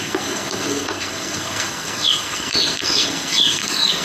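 Repeated short, falling bird chirps, with a few sharp clicks as a plug is handled at an extension-cord reel; the loudest click comes near the end.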